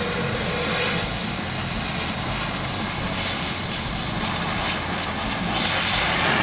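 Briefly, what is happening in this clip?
Oxy-acetylene cutting torch bevel-cutting steel plate: the oxygen jet blows molten metal out of the kerf with a steady ripping rush, the sound of a good, even cut.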